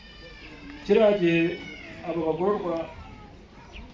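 A man speaking Kinyarwanda into a handheld microphone in short phrases with pauses. Right at the start there is a click, then a thin, high-pitched, falling cry-like sound lasting about a second, partly overlapping his words.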